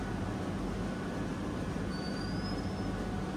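Steady hum of computer-to-plate plate-making machinery running, with a faint short rising whistle about one and a half seconds in.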